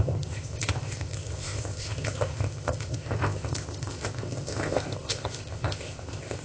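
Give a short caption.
Week-old French bulldog puppies suckling at their mother's teats: a steady run of small wet smacking and clicking sounds, over a constant low hum.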